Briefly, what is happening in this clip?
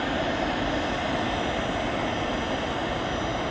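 A business jet's twin rear-mounted turbofan engines running at taxi power.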